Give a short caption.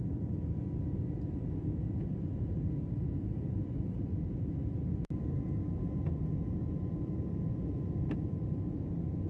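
Jet airliner in flight heard from inside the cabin: a steady, deep rumble of engines and airflow, with a faint steady whine above it. A few small clicks are heard during it.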